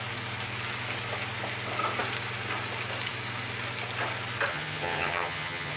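Chicken pieces sizzling steadily in a frying pan as they brown, uncovered after cooking through. Metal tongs turning the pieces give a few sharp clicks against the pan a little before the end.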